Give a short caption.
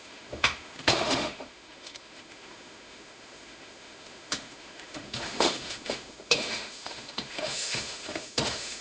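Crab in chili sauce sizzling in a wok while a spatula scrapes and clatters against the pan.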